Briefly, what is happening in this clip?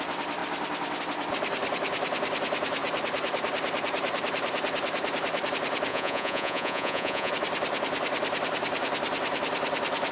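Air jet loom weaving denim at full speed: a fast, even clatter of the reed beating up each weft pick over a steady high hiss.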